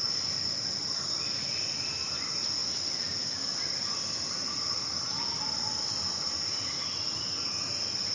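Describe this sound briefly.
Steady, high-pitched, unbroken drone of a forest insect chorus.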